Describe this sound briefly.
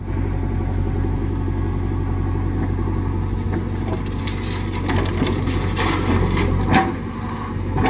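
JCB 3DX backhoe loader's diesel engine running steadily under load as it digs and swings its bucket.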